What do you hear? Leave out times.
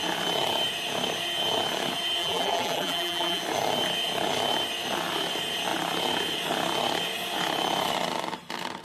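Electric hand mixer running at speed, its beaters churning egg yolks into whipped egg whites: a steady motor whine over the sloshing of the batter.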